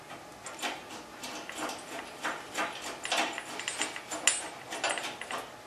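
Engine-mount bolt and nut being worked in by hand under a motorcycle engine: scattered small clicks and scrapes of metal hardware, with one sharper click about two-thirds of the way through.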